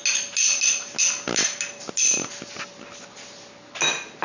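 Metal spoon clinking against a small ceramic bowl, knocking chopped garlic out into a mixing bowl: a quick run of bright taps, about three a second, then a few sparser ones and two more near the end.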